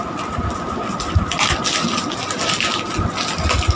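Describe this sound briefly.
Plastic packaging crinkling and rustling as a plastic courier mailer and a bubble-wrap pouch are handled and slit open, with scattered small taps and clicks.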